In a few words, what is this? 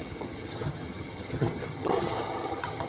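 torque wrench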